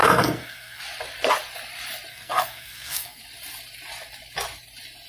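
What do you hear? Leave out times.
A spatula stirring sliced carrots and mushrooms in a frying pan: a string of irregular scrapes and knocks against the pan.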